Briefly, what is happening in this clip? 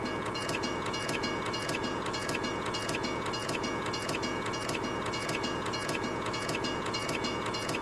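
Train running on rails: a steady noise with an even, rapid clacking rhythm and a few high steady tones.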